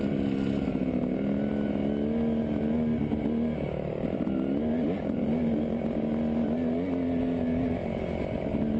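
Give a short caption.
Dirt bike engine heard from on the bike, its pitch rising and falling again and again as the throttle is opened and closed, over a rough steady rumble.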